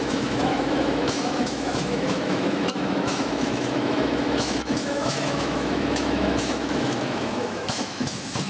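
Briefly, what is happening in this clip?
Four-head linear weigher on a vertical form-fill-seal packing machine running, with repeated sharp metallic knocks and clatter from the weigh-hopper gates opening and shutting.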